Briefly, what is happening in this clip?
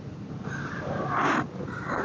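Pressed baking soda blocks crushed and crumbled by hand into loose powder.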